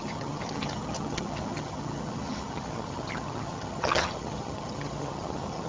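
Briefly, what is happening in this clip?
Eurasian otter splashing at the water surface: a few light splashes and drips.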